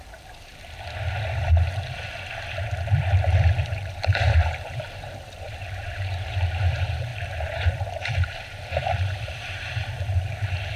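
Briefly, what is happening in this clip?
Sea water surging and churning, heard from underwater as a low, muffled rumble that swells and fades with the wave motion. A few sharp knocks come through.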